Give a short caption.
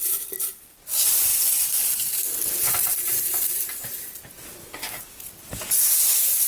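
Dry, crumbly guelder-rose flowers rustling and crackling as they are scooped by hand off parchment-lined baking trays into a glass jar and pressed down, in several bouts with short pauses between.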